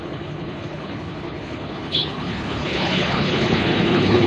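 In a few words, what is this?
engine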